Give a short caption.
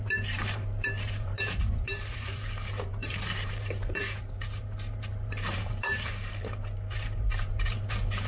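Diced apple pieces being tossed by hand in a glass mixing bowl.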